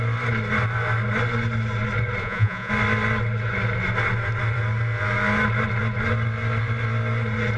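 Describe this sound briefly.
Rally car engine run hard, heard from inside the cabin, its note climbing and dropping several times as the car accelerates and eases off.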